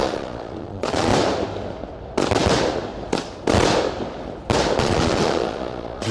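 A 49-shot 20 mm firework cake (a 'Mystery Strobe' strobe cake) firing shells that burst overhead. There are about seven sharp bangs, unevenly spaced, each trailing off over about a second, and the last comes about five seconds in.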